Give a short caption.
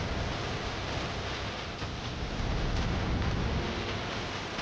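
Wind buffeting the camera microphone outdoors: an uneven low rumble that swells and eases, with a steady hiss over it.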